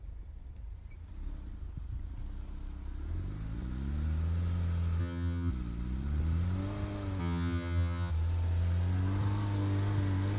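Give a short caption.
Suzuki SJ410's four-cylinder engine revving up and down under load as the jeep ploughs through deep snow.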